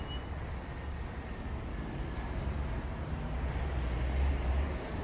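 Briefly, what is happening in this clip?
Outdoor street noise from the camera's own microphone: a steady low rumble under a light hiss.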